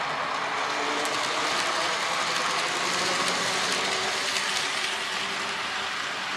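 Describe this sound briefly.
N gauge model train running on the layout.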